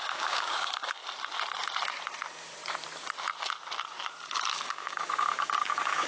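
Irregular clicking and rattling of a fishing reel being handled and cranked, several sharp ticks a second.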